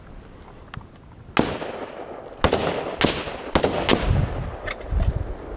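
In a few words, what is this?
gun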